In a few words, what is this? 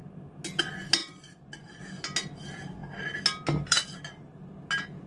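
utensil on pot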